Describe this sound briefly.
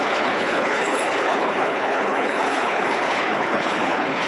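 Vintage R1–R9 'Arnine' subway train pulling out of a station: a loud, steady rumble and clatter of steel wheels on the rails as the last cars pass and the train draws away into the tunnel.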